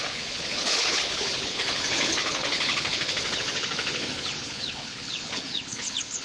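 Birds chirping: a run of short, falling chirps, a few a second, with a quick high trill about five and a half seconds in. Two brief noisy bursts come at the start and about half a second in.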